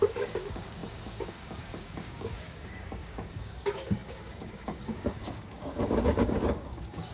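White sauce sizzling in a hot frying pan of oil and sautéed green chillies as it is stirred with a silicone spatula, with small scrapes and pops. The sound gets louder for about a second, some five and a half seconds in.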